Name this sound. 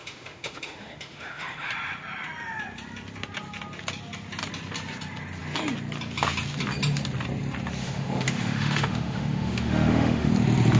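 rooster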